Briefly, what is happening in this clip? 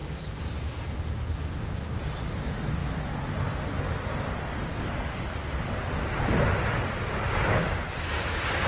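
Wind buffeting the microphone as a steady low rumble.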